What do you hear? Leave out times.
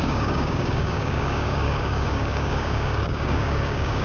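Honda Beat scooter's single-cylinder engine running steadily while riding, with a low rumble and road noise heard from the rider's chest.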